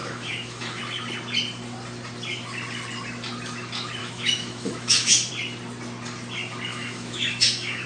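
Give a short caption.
Scarlet macaw preening, drawing feathers through its beak.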